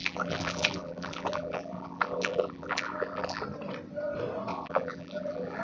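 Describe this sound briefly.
Close-miked chewing and biting of a person eating rice and fried food by hand, with many short crunches and mouth clicks throughout over a steady low hum.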